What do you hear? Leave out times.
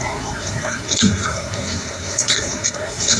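Eating by hand: fingers squishing rice and potato curry against a plate, and wet chewing, heard as scattered short smacks and clicks.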